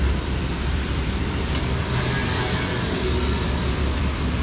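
Steady road traffic noise from a busy intersection, with a deep engine rumble that is strongest near the start and swells again past the middle.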